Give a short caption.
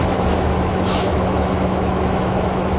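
Interior of a route bus under way: steady engine and road drone, with loose clicks and rattles now and then.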